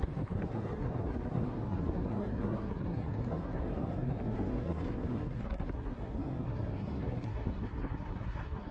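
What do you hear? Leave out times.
Steady wind noise rushing over an action camera's microphone while riding a mountain bike at speed.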